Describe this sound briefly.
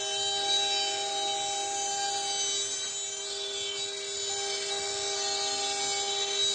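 CNC router spindle whining at a steady pitch while its bit mills a groove into a wooden board.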